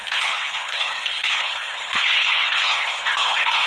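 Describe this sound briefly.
Badminton rally in an arena: sharp racket strikes on the shuttlecock and shoe squeaks on the court over a steady crowd murmur.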